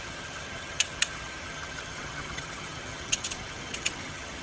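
A handful of short, sharp clicks: two about a second in, a quick run of three around three and a half seconds, and two more near four seconds, over a faint steady hum.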